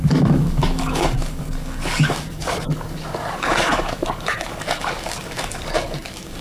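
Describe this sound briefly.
A cardboard 2021 Topps Finest baseball hobby box being opened and its packs tipped out.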